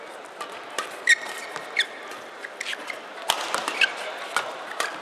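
Badminton rally in a men's doubles match: sharp racket strikes on the shuttlecock at irregular intervals, with short squeaks of court shoes on the floor, over the steady background noise of the hall.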